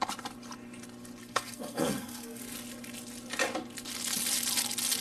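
Small cardboard retail box being opened and its packaging handled. A few light knocks come first, then rustling and crinkling from about three and a half seconds in.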